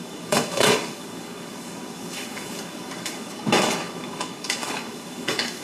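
Sharp clinks of cookware being handled: a glass pan lid and a nonstick skillet on a gas stovetop. Two come close together about half a second in, the second louder, and another comes a few seconds later.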